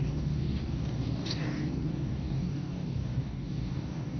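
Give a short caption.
Steady low outdoor rumble with a few light clicks.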